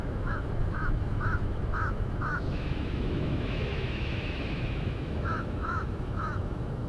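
A bird calling in short, evenly spaced calls about two a second: six in a row, a pause, then three more, over a low steady rumble.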